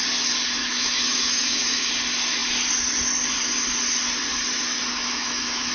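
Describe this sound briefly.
Hot air rework station blowing a steady hiss of air from its nozzle onto a circuit board, set low at 100 °C with 120 litres a minute of airflow, with a faint steady hum underneath.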